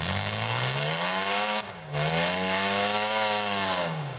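Demolition derby car engine revved twice: the pitch climbs and holds, drops briefly about two seconds in, then rises again and falls away near the end.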